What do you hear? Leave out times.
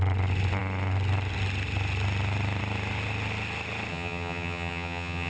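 Fournier light aircraft's piston engine running, with wind rushing over a wing-mounted camera.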